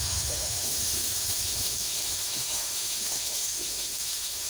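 Chopped onions frying in hot oil in a kadai: a steady sizzle.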